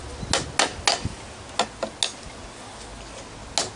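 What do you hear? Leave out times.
A small hammer tapping, sharp taps in quick runs of three to five with short pauses between.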